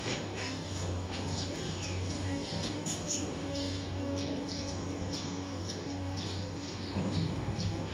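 Birds chirping and calling in many short notes, over a steady low hum.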